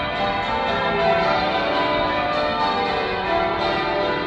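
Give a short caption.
Manchester Cathedral's tower bells ringing, struck one after another in repeating descending rows, a continuous run of overlapping strikes.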